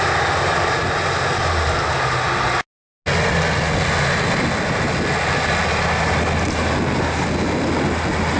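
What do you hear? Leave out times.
Diesel engine of a Versatile 290 tractor running steadily under load as it pulls a disk through corn stalks.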